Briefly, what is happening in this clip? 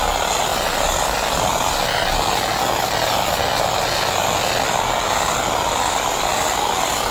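High-pressure jet-wash lance spraying water: a steady hiss that holds at one level throughout.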